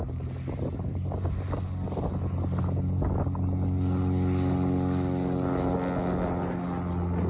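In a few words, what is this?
airplane engine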